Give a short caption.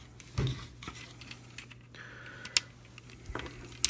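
Hard plastic parts of a Mastermind Creations R-11 Seraphicus Prominon figure being handled and pegged together: irregular rubbing and scraping with a few sharp clicks.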